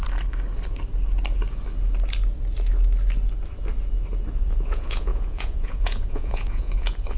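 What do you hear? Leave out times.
Close-up chewing and biting of a smoked turkey leg: wet smacks and clicks of the mouth come again and again throughout.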